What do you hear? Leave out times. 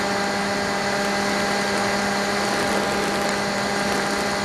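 Motor and propeller of an FPV model aircraft, heard from its onboard camera.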